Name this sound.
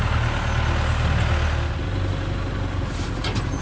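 diesel engine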